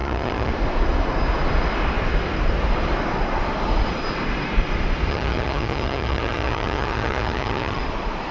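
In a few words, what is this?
jet engine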